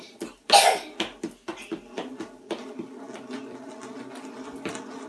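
Plastic hula hoop spinning and clattering on a wooden floor: a quick run of clicks with a loud burst about a second in, then a steady whirring hum as it keeps spinning.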